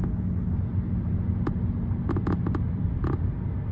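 Steady low rumble of a vehicle on the move, with a constant engine drone, broken by a few short sharp cracks about halfway through and again near the end.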